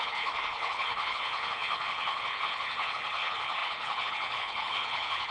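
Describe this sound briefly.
Model railroad freight cars rolling along the track: a steady rattling clatter of small wheels on the rails, even throughout.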